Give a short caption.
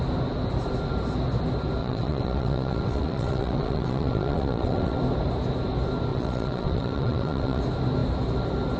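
Vertical wind tunnel running with people flying in it: a steady rush of air and fan noise with a constant high whine.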